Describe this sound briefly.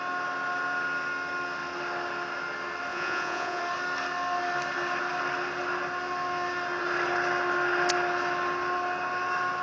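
TCM 706 skid steer loader engine running steadily as the machine drives along a narrow side path, its note shifting slightly now and then.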